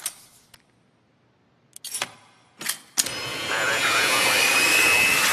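A few sharp plastic clicks and snaps from a small model car being worked in the hands. From about two and a half seconds in comes a loud, sustained rushing sound, the loudest thing here.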